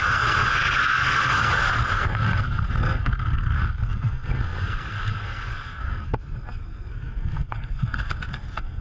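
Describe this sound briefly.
Wind rushing over a skydiver's helmet-mounted camera, with a steady whistle over a low rumble.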